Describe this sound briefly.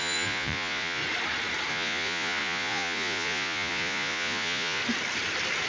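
Heavy rain pouring steadily onto a paved lane and rooftops, a constant even hiss.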